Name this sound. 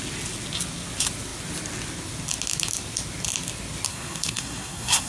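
beadwork handling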